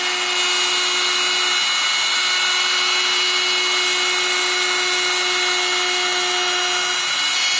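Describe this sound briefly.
Handheld plunge router running at full speed with a steady high whine, its spinning bit cutting grooves into a wooden board.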